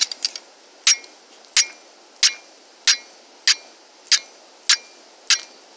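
Steel knife blade struck against a flint rock in a flint-and-steel fire-lighting attempt, throwing sparks onto char cloth. About ten sharp strikes at a steady pace of roughly one and a half a second, after a few small clicks at the start.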